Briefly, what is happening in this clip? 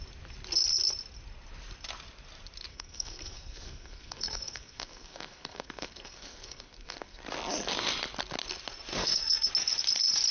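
Crunching and rustling of packed snow and stiff winter clothing as gloved hands work a tip-up's fishing line at an ice hole.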